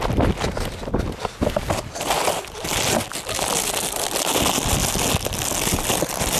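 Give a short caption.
Plastic bag crinkling and rustling as gloved hands open and handle a bag of raw meat and bones.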